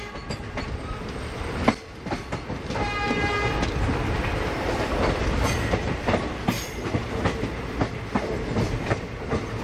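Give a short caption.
Passenger express train running at speed, heard from inside a coach: a steady rumble with wheels clacking over the rail joints.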